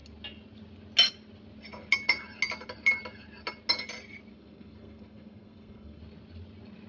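Metal spoon clinking against a ceramic mug while stirring milk: one sharp clink about a second in, then a quick run of about eight clinks with a short ringing tone over the next two seconds.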